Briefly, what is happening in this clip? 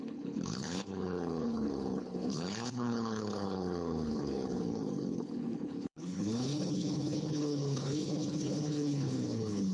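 Car engines revved over and over, each throttle blip sending the pitch up and back down, in short stretches that break off abruptly several times.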